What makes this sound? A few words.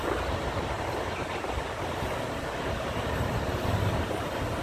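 traffic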